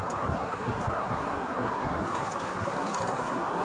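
Steady wind noise rushing over a phone's microphone, with a few faint low bumps in the first second.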